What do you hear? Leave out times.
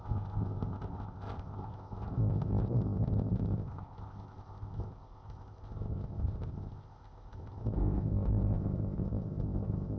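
Wind buffeting the microphone of a bicycle-mounted camera while riding into a headwind.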